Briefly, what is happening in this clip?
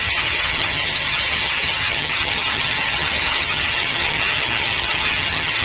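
Band sawmill blade cutting lengthwise through a large log: a steady hissing rasp, with an uneven low rumble underneath.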